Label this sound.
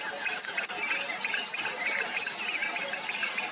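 pigeon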